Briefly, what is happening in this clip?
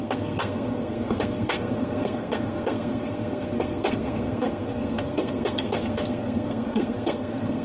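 Soft mouth clicks and lip smacks at an uneven pace.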